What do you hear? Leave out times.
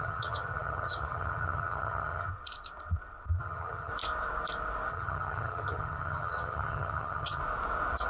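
A ripe pomegranate being broken apart by hand over a wooden cutting board: crisp little snaps and crackles as the rind and membranes tear and the seeds come loose.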